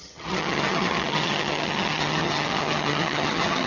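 A motorboat's engine running steadily with rushing water and wind noise, coming in about half a second in.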